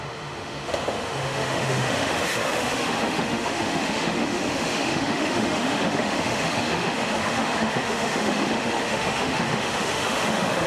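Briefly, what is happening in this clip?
Renfe AVE high-speed train running past on the tracks: steady rolling noise with a series of sharp clicks from the wheels over rail joints.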